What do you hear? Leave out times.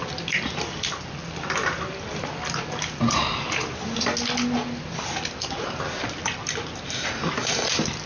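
A person eating rice and curry by hand: fingers working the rice on the plate, and chewing. It is heard as faint, scattered short clicks and small mouth noises.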